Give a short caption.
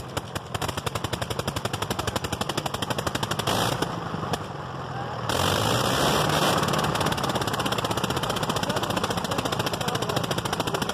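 1918 Gnome rotary aircraft engine running on a test stand, its propeller turning, with a rapid staccato firing.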